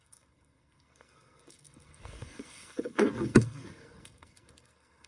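Handling noise from unhooking a small speckled trout in a kayak: rustling of a rain jacket and gear with a few sharp knocks, loudest a little past three seconds in.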